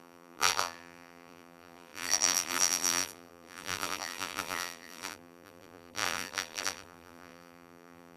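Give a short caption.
Kitchenware clinking and rattling as food is handled and seasoned.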